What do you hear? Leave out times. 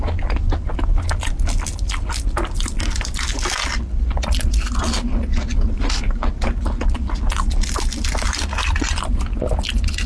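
Close-miked crunching and chewing of flaky egg tart pastry, irregular crisp crackles and bites, with light crinkling from the aluminium foil tart cups being handled.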